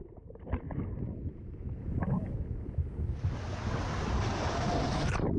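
Shore-break waves washing over a camera sitting at the waterline: a low churning rumble with a few sharp knocks, then a little past halfway the hiss of breaking foam swells up and cuts off suddenly near the end.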